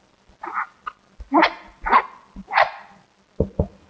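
A dog barking three times in quick succession, after a couple of fainter short calls, followed by two dull thumps near the end.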